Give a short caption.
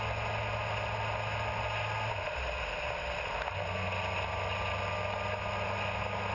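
Honda CBR1000RR Fireblade's inline-four engine running under way on the road, with heavy wind and tyre rush on the microphone.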